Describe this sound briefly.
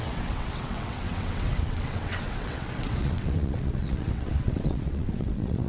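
Wind buffeting the microphone of a camera carried on a moving bicycle. It begins as a steady hiss.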